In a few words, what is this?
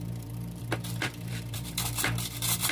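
clicks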